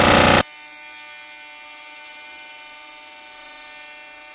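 Cylinder head surfacing machine running loudly with its cutter spinning, cut off abruptly less than a second in, leaving only a faint steady hum with several even tones.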